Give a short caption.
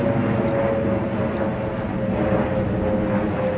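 A motor drones steadily, its pitch sliding slowly lower, over a low rumble of wind or water.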